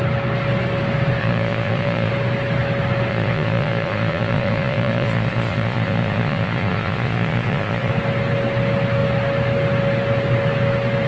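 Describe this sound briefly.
Steady hum and hiss of aquarium equipment running, with a constant mid-pitched tone over a low drone and no change throughout.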